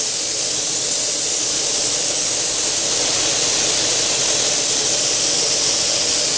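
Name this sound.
spray gun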